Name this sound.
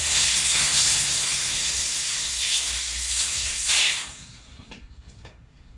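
tyre deflating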